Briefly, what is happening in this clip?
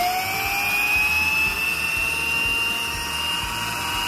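DeWalt corded drill spinning the crankshaft and finned flywheel of a lawnmower engine that has had its piston removed.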